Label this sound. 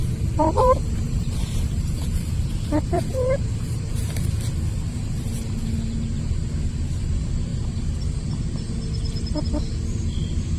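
chicken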